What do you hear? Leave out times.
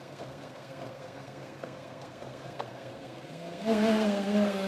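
High-power countertop blender running on a liquid chicken marinade, a steady motor hum.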